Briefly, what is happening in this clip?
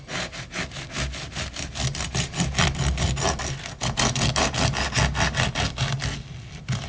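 Bread knife sawing back and forth through the crust and crumb of a homemade sourdough loaf.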